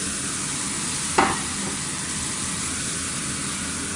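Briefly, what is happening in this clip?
Chopped onion, garlic, tomato and chili sizzling steadily in a nonstick frying pan while a wooden spatula stirs them, with about eight short clicks of the spatula against the pan along the way.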